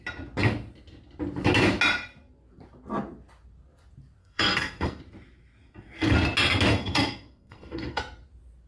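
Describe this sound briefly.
Dishes, bowls and pans clattering against the wire racks of a Whirlpool dishwasher as it is loaded by hand, with the racks rattling as they are moved. The clatter comes in several short spells with quiet gaps between.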